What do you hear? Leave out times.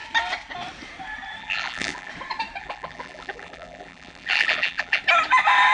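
Gamefowl roosters crowing several times.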